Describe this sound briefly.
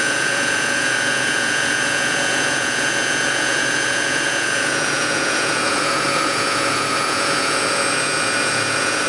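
Food processor motor running steadily at speed, blending crushed biscuits with softened butter, with a strong high whine whose pitch drops slightly a few times as the load shifts.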